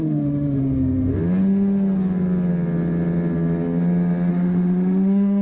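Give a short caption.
Racing minibike engine at high revs through a lap, its pitch climbing and dropping again and again, with sudden dips where the throttle is closed and it comes back on.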